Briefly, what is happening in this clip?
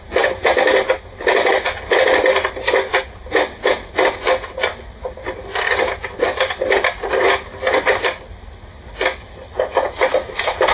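Plastic parts of an old toy mechanism clicking and clattering as they are handled, in irregular clusters of short clicks and knocks with brief pauses between.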